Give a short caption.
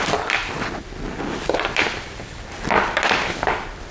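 Sharp plastic clicks and light knocks of a Microfleur microwave flower press being handled on a wooden table as its clips are pulled off, about a dozen in irregular succession.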